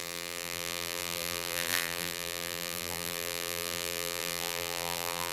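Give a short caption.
Soaked rice sizzling in hot ghee with fried onion in a pressure cooker, a steady frying hiss.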